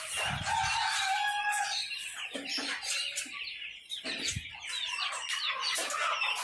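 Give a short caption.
A flock of chickens.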